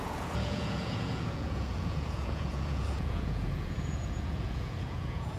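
Low rumble of a motor vehicle on the street, growing louder about half a second in and strongest around the middle, with faint voices.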